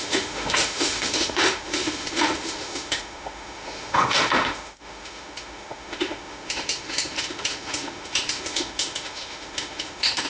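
Irregular small metal clicks and clinks from a speed skating blade's mount and bolts being worked by hand against the boot sole, with a louder cluster about four seconds in and lighter clicks after.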